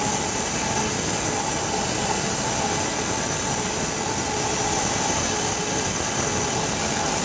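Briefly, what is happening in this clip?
Electric wide-cut bandsaw mill cutting lengthwise through a large walnut log: a steady hiss of the blade in the wood over a constant hum from the running saw head.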